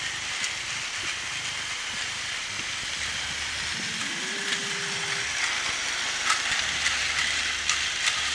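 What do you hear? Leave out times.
Battery-powered Plarail motorized toy train (Toby) running on plastic track: a steady small-motor whir with scattered light clicks from the wheels and track joints.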